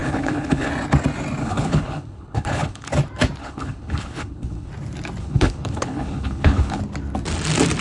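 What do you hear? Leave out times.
Plastic courier mailer bags crinkling and tearing as parcels are unwrapped, with scattered sharp clicks and knocks from items being handled.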